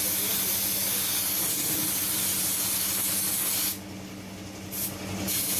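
Paint spray gun spraying with a steady hiss. The spray stops about three and a half seconds in, gives a short burst, then resumes a second and a half later. A steady low hum runs underneath throughout.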